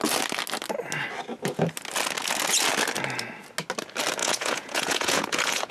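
Foil snack packet crinkling and crackling as it is handled and cut open with scissors, with scattered sharp clicks and snips. The rustling stops about a second before the end.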